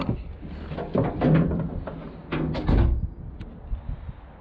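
Irregular knocks and clunks of hard objects being handled, the loudest a sharp heavy knock about three seconds in.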